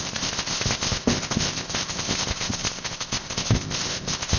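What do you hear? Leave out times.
Ground fountain firework spraying sparks: a steady loud hiss packed with rapid crackling pops.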